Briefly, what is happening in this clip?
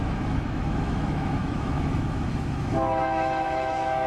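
Approaching GE AC44CW diesel locomotive leading a loaded coal train, its low engine rumble slowly growing louder. Its multi-tone air horn sounds two long blasts.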